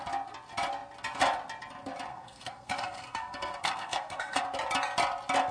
Bolton Hill, Baltimore, MD, USA - Cans
Strapping together aluminum cans on wooden dowels to dry.